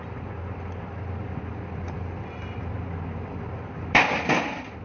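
A short metallic clatter in two quick knocks about four seconds in, from the LPG reducer's metal housing and fittings being handled, over a steady low background hum.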